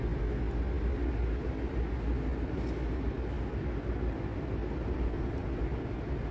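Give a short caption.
Steady low rumble of an underground light-rail station, with no train arriving or leaving.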